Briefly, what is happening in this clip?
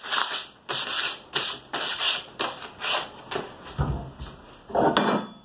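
A small wooden piece sanded by hand with 150-grit sandpaper.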